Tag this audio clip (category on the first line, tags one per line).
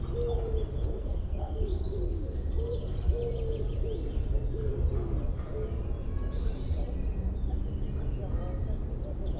Sound effects > Animals
MKE600
Outdoor
bird
Sennheiser
Occitanie
Tascam
small-chirp
shotgun-mic
France
chirp
Rode
june
Albi
81000
NT5
FR-AV2
Tarn
2025
hypercadrioid